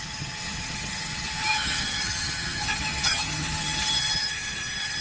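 Cordless rotary cutout tool running at high speed with a steady whine, its spiral bit cutting through the Sea-Doo Spark's plastic hull along a template line.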